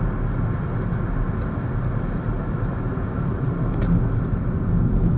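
Road and engine noise inside a moving VW Jetta's cabin: a steady low rumble that grows a little louder near the end.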